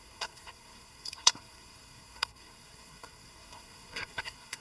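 Scattered sharp metallic clicks and clinks of a socket wrench working the oil pan bolts, the loudest about a second in.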